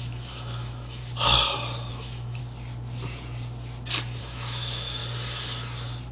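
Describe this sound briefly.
A steady low electrical hum under a man's breathing and the rub of his hands over his face. There are noisy breaths through the hands.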